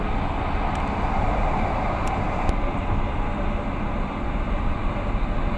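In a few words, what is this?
vehicle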